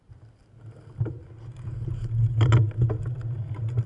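A vehicle pulling away from a stop: after a near-silent start, a low rumble with scattered rattles and knocks grows louder from about a second in.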